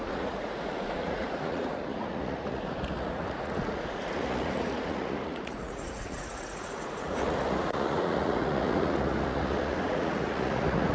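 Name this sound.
surf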